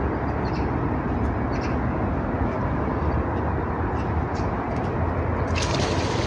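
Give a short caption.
Steady rumble of road traffic noise.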